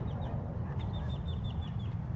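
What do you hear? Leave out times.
Wind buffeting the microphone in a steady low rumble, while a bird repeatedly gives short, rapid, high-pitched chattering trills.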